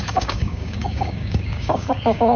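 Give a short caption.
Thai game chickens clucking: a scatter of short clucks.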